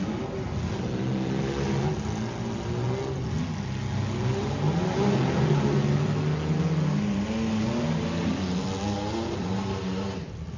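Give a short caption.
Compact demolition-derby cars' engines revving hard and falling back again and again as the cars push and shove in the mud.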